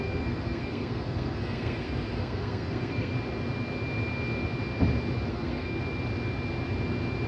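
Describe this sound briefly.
A steady machine drone.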